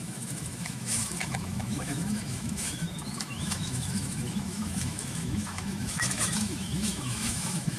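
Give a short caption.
Plastic bag rustling and crinkling as it is handled, in two stretches, with a few sharp clicks from plastic containers being handled later on.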